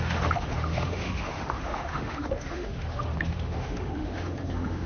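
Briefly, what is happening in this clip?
Pool water splashing and lapping as children swim.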